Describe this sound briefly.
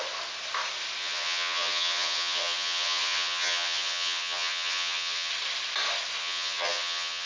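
Sliced potatoes sizzling in hot duck fat in a pot on high heat.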